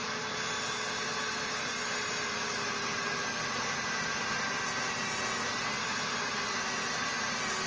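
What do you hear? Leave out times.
A metal lathe spinning a hobbed extruder drive gear for a 3D printer while a hand-held rotary tool with a small disc runs against it. Together they make a loud, steady power-tool whine whose pitch wavers slightly.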